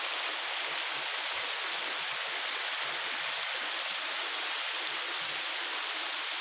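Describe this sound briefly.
Shallow river water rushing over a smooth rock slab: a steady, even hiss of fast-flowing water that holds the same level throughout.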